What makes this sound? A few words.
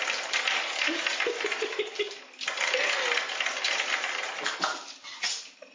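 door stop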